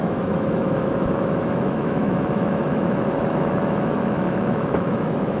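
Fresh Breeze Monster paramotor engine and propeller running steadily in cruise flight: a constant drone with a steady hum in it.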